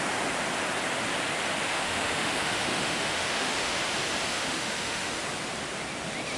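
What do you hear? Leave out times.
Ocean surf breaking and washing up a sandy beach: a continuous rush of waves that swells and eases as the breakers come in.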